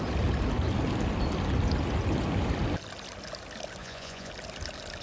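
Steady rushing noise at a steaming hydrothermal vent, then an abrupt cut about two and a half seconds in to a small stream of milky geothermal runoff trickling over roots, much quieter.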